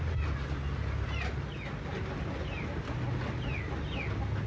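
Chicks peeping in a series of short falling notes, about eight in all, over a low steady hum.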